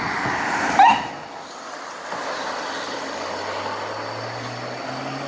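Road noise of an approaching emergency vehicle, with a short, sharp rising chirp about half a second in, the loudest sound. A low, steady engine hum builds through the second half.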